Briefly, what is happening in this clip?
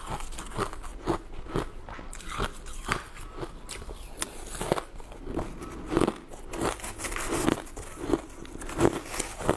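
Crushed ice being chewed and crunched between the teeth, close to a clip-on microphone: a dense, continuous run of sharp crackling crunches.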